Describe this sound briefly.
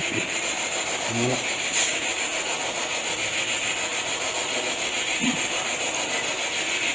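Steady, even hiss like static, with a few faint, brief low sounds under it.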